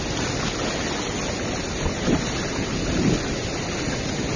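Swift, shallow river water rushing steadily over stones, with a couple of soft splashes from feet wading through it about two and three seconds in.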